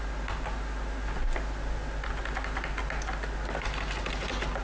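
Computer keyboard keystrokes, typed in irregular taps with a quicker run of keys near the end, over a low steady hum.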